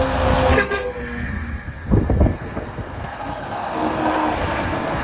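Multi-tone air horn on a passing Scania truck blowing a long chord that cuts off about a second in, its pitch sagging as it stops. It sounds over the heavy rumble of trucks going by, with a loud gust of rumble and wind on the microphone about two seconds in.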